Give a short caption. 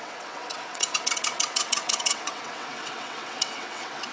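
A metal spoon clinking fast against the inside of a ceramic mug of milk.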